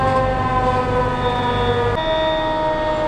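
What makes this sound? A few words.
siren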